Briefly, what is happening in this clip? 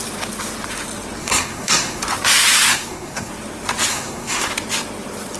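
Bottom-cover clips of an ASUS ROG Strix G18 laptop popping loose as a thin plastic pry tool is worked along the seam. Scattered sharp clicks, with a few short scraping swishes of plastic on plastic.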